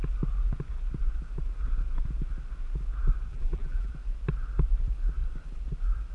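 Mountain bike ride noise on a rocky trail, heard through a helmet-mounted camera: a low wind rumble on the microphone with frequent irregular knocks and bumps as the camera is jolted. Two sharper taps come near the end.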